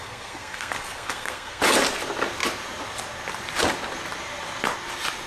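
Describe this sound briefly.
Handling noises on a work surface: scattered light clicks and taps as small tools and parts are picked up and set down.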